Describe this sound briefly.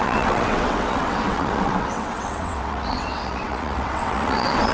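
Outdoor street ambience: road traffic passing, its noise swelling and fading as vehicles go by.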